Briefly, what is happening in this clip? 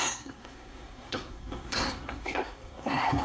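Hammer tapping a steel pin punch to drive the handle pins out of an old meat cleaver's tang held in a bench vise.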